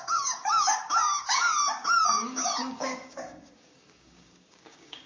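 Four-week-old Ca de Bou puppy whining in a run of repeated high-pitched cries, about two a second, that stop about three seconds in. Faint quick ticking follows near the end.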